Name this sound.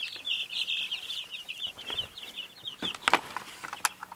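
chicks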